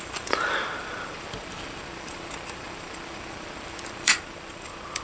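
A soldered circuit board being bent by hand until its connector pins give way: a few faint ticks and creaks, then one sharp crack about four seconds in as the display board snaps off the main board.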